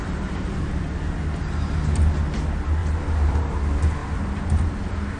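A steady low background rumble, with a few faint clicks of a computer keyboard as a number is typed in.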